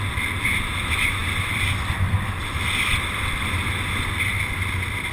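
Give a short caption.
Wind rushing over the camera microphone with tyre noise from a mountain bike moving fast down a paved road.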